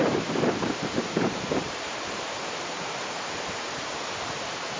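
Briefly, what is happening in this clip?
Steady rushing hiss of wind that slowly grows.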